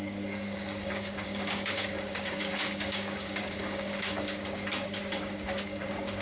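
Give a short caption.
Indesit washer dryer's drum motor turning the drum in a wash tumble.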